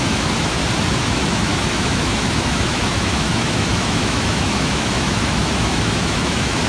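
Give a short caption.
Water cascading down the many tiers of a stepped concrete fountain pool, a steady, unbroken rush of falling and splashing water.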